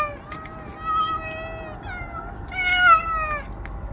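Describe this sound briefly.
Several hungry stray cats meowing over and over, begging for the wet food in the can.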